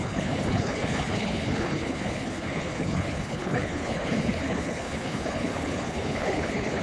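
Container freight train passing close by at speed: a steady, unbroken noise of wagon wheels running on the rails.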